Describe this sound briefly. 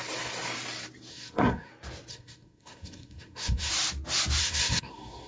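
A hand rubbing over a thin wooden panel, spreading glue with the fingers.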